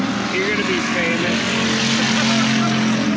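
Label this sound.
race car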